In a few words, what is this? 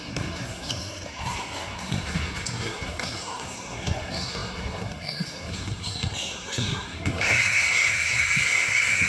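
scoreboard buzzer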